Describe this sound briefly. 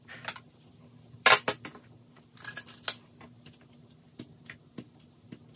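Scattered light clicks and taps of paper and clear acrylic stamping parts being handled and pressed on a stamping platform, coming in small clusters with short quiet gaps between.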